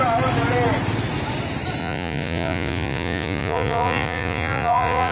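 A man's voice speaking or calling out, in a burst at the start and again in the second half, over a steady low rumble.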